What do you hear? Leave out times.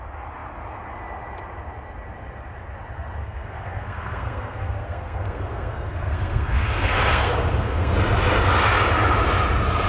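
Airliner engines growing steadily louder as the aircraft approaches.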